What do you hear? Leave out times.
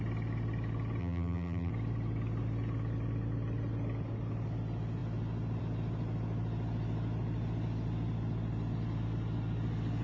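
Boat engine running steadily, heard from on board: a constant low drone with a strong hum and an even wash of noise over it, unchanged throughout.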